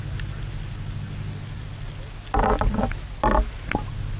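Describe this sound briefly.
Underwater camera audio: a steady low hum.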